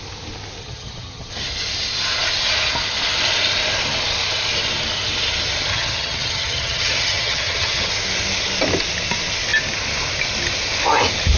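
Food frying over high heat: a steady sizzling hiss that starts abruptly about one and a half seconds in, with a few light knocks in the second half.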